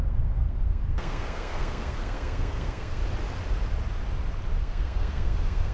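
Wind rumbling on the microphone, joined about half a second in by a sudden, steady rushing hiss.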